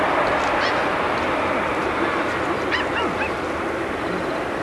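Distant roar of an Airbus A380's four Rolls-Royce Trent 900 jet engines as it climbs away after takeoff, slowly fading. A few short high chirps come through about half a second and three seconds in.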